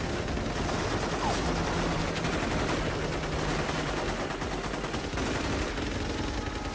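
Heavy automatic gunfire from several weapons at once, a steady unbroken barrage of rapid shots in a film battle soundtrack.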